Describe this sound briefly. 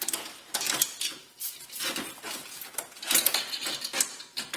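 Irregular bursts of scraping, knocking and rattling as a car's damaged AC condenser is worked up and out from between the radiator and the front radiator support.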